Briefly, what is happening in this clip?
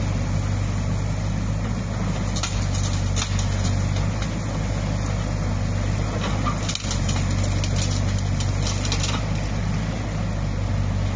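New Holland Kobelco E 50.2 C compact excavator's diesel engine running steadily at idle, over the rush of water pouring through the breached beaver dam. Several louder crackling, noisy bursts come and go over the steady hum.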